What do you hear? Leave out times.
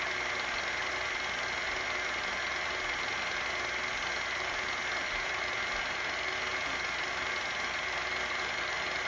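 Electric mixer motor running steadily as it beats cake batter, an even whir with no changes in speed.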